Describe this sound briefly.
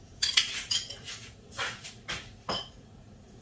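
Metal spoon clinking and scraping against a wok of rice.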